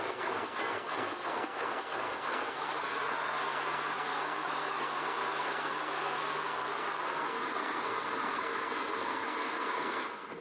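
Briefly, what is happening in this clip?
Electric blender running at speed with a jar of grated raw mango and water.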